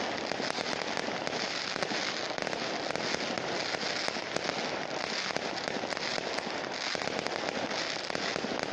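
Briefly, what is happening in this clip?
Fireworks display: a rapid, unbroken barrage of aerial shells bursting and crackling, the bangs packed so closely that they run together into a steady din with no pause.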